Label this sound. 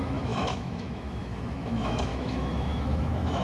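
pile driver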